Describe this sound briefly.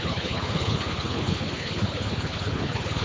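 A vehicle engine running steadily at low speed, a low even hum, with some road and surf noise behind it.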